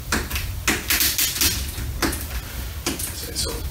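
Irregular light clicks, taps and scuffs of a rubber shower-panel gasket being pressed by hand onto the edge of a glass wet-room panel, over a steady low hum.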